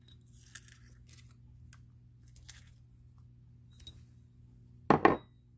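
Dry bay leaves crinkling and rustling faintly as they are handled and dropped onto pork belly in a pot, with scattered light clicks. About five seconds in comes one short, much louder sound.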